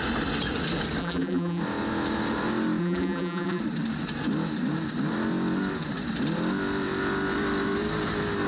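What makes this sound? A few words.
truck engine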